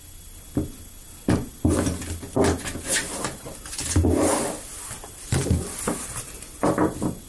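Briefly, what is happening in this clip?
A deck of oracle cards being shuffled by hand: a run of papery rustling shuffles.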